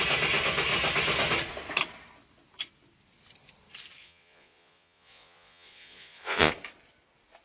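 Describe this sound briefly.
Ford XC Falcon's 250 crossflow straight-six being cranked solidly by its starter motor, turning over in an even rhythm without firing; it won't start because its fuel pump is broken.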